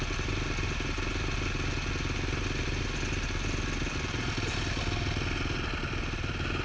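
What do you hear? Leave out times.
Dirt bike engine running steadily while being ridden, heard from the rider's own bike. Its pitch shifts a couple of times as speed changes.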